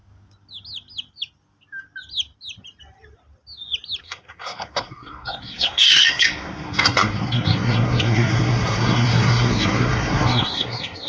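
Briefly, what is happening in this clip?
Chickens.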